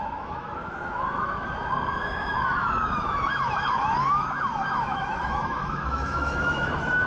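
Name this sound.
siren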